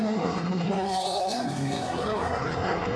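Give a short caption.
Sports-prototype and GT race cars passing at speed one after another. Their loud engine notes overlap and slide down in pitch as each car goes by.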